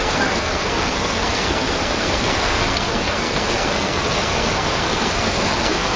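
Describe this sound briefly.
Steady rushing of running water, an even hiss that holds level throughout without breaks.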